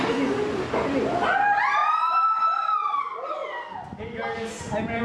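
A person's high, drawn-out wailing cry that rises and falls in pitch for about two seconds, starting about one and a half seconds in. It follows a short noisy burst and gives way to voices near the end.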